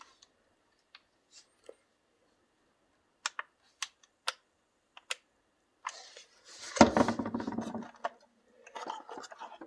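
Handling noise from an RC transmitter and crawler: a few separate sharp plastic clicks, like switches being flipped, then a louder rustling bump about six and a half seconds in.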